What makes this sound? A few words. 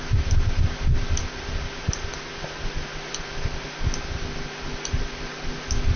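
computer mouse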